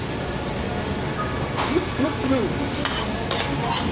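Steady din of a busy restaurant with a few light clinks of a spoon and fork against plates, and a voice briefly in the background about halfway through.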